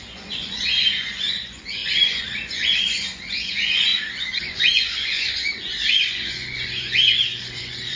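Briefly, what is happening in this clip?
Cockatiel chicks calling.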